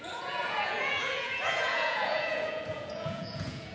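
Spectators' voices calling out in a gymnasium over a basketball game, with a basketball bouncing on the hardwood court; a few quick low thuds of the ball come about three seconds in.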